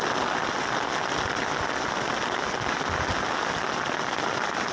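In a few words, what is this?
rain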